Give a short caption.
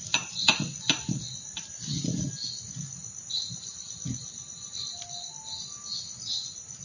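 Porcelain teacups knocking and clinking as they are handled and set down on a table while being greased with oil.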